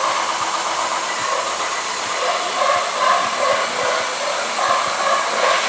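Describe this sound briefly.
A steady hiss of moving water, with indistinct voices in the background.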